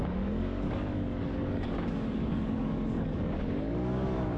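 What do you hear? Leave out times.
Side-by-side UTV engine running under throttle while driving through sand, its revs rising and falling with the throttle.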